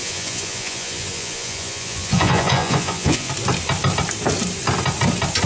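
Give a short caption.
Chopped garlic sizzling in hot olive oil in a stainless steel pot, with a steady hiss. A spatula stirs it and scrapes against the pan in several spells.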